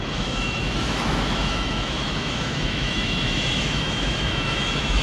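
Jet airliner's engines running on the ground: a loud, steady rushing noise with a high turbine whine, cutting in abruptly right at the start.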